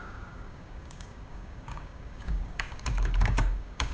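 Computer keyboard and mouse clicks while code is copied and pasted: a few scattered presses, then a quick cluster of clicks about three seconds in. A low rumble rises under the later clicks.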